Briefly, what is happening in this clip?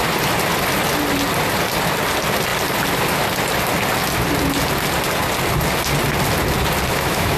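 Shallow water splashing and running over the ground in a steady, even wash.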